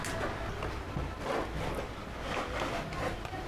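Handling noise of cardboard packaging: rubbing and scraping as the RC car's radio transmitter is worked out of its box insert. A few faint knocks, with a louder one about a second in.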